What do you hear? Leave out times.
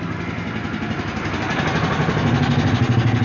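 A motorcycle engine passes by.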